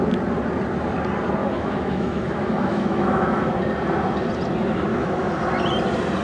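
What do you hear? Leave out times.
Four-engine electric model C-130 Hercules, its propellers and electric motors droning steadily.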